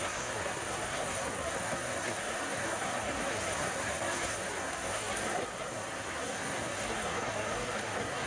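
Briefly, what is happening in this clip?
Large truck-mounted rotary snowblower at work, its engine running steadily under load while the blower throws snow.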